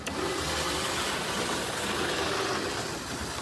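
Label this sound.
model train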